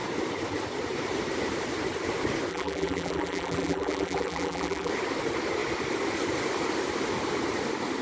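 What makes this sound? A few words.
sea waves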